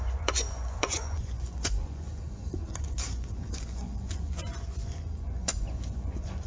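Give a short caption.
Scattered sharp clicks, knocks and clinks of hand work, with clusters of them here and there, over a steady low rumble.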